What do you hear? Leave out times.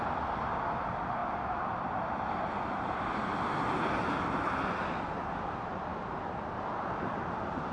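Road traffic on a dual carriageway: cars and lorries passing one after another, tyre and engine noise swelling and fading with each pass.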